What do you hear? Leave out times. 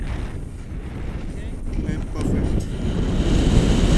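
Airflow buffeting the camera microphone on a tandem paraglider in flight.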